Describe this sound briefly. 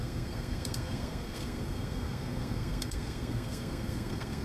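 Someone typing on a computer keyboard: scattered, irregular key clicks in short runs, over a steady low background hum.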